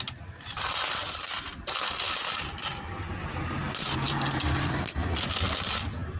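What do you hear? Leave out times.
Philippine peso coins clinking against each other and the counter as they are counted out by hand, in quick irregular clusters of clinks with short pauses between.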